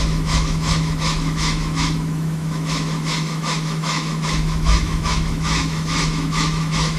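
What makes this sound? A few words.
food preparation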